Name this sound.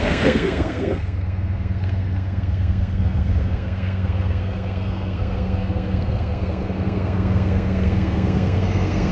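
boat engine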